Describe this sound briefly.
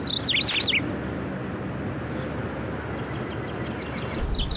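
Outdoor ambience with birds chirping over a steady noise bed that fades in.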